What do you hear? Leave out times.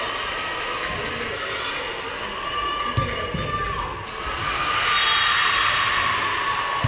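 Volleyball game in a gym: dull thuds of the ball being bounced and struck on the hardwood court, under players calling out and spectators cheering.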